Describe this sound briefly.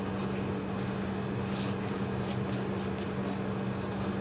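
Coloured pencil lightly scratching on paper in shading strokes, faint under a steady low electrical hum.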